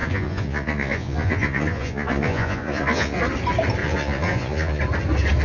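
Ducks quacking in short, rapid runs of calls, over a steady low rumble.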